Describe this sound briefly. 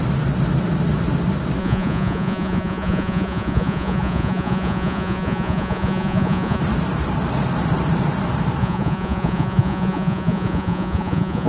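Steady road and engine noise of a pickup truck driving at highway speed, heard from inside the cab.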